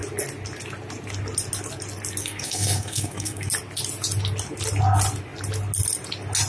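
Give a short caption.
Yogurt gravy sizzling and crackling in a kadai as pieces of fried rui fish are laid in, with a few knocks of the spatula against the pan.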